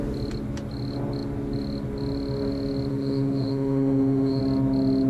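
A cricket chirping in short, high, even-pitched trills with gaps between them, over a low steady drone of several held notes that swells louder in the second half.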